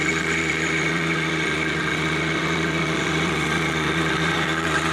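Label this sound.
tractor engine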